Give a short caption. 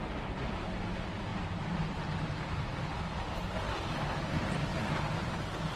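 Class 58 (Baden G 12) three-cylinder 2-10-0 steam locomotive working hard with a freight train: a continuous rush of exhaust and running gear.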